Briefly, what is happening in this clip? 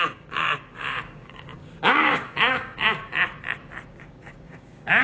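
A man's exaggerated, mocking laughter.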